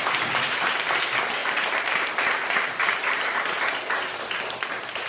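Audience clapping in applause, a dense patter of many hands that tapers off and stops near the end.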